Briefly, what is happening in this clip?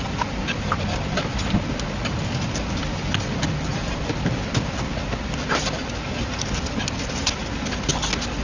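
Scattered light clicks and knocks of PVC drain fittings and a hand tool being handled and fitted, over a steady low rumble.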